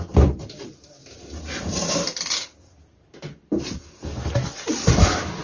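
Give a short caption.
Hands working the top flaps of a cardboard box.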